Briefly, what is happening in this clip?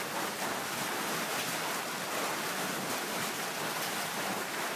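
Heavy hail pelting a swimming pool: a loud, steady, dense wash of hailstones splashing into the water and striking the paved deck, with many sharp individual hits throughout.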